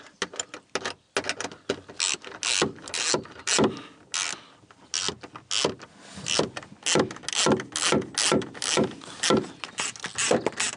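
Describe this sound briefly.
Ratchet wrench with a 12 mm socket clicking in runs of quick strokes as bolts are driven through the seat-back bracket.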